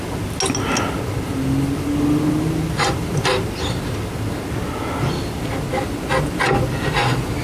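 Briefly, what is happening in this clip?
A copper tube handled against a steel machine vise and the point of a scribing block: scattered light clicks and knocks, with faint scraping between them.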